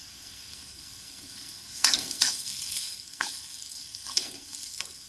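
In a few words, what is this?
frying food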